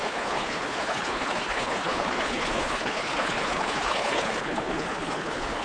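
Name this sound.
stream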